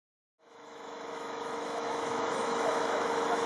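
A steady engine drone at a constant pitch, fading in about half a second in and then holding steady and loud.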